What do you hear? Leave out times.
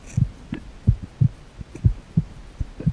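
Muffled underwater recording of a swimming diver.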